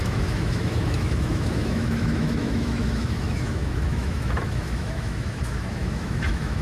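Steady rain falling on pavement and leaves, an even hiss with a few sharp drips ticking, one near the end.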